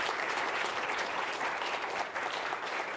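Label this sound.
applause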